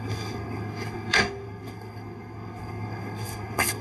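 Tarot cards being handled on a table: one sharp tap or snap of the deck about a second in, then a few light clicks near the end, over a low steady hum.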